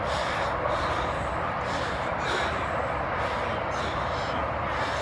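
Distant highway traffic: a steady rush of passing vehicles.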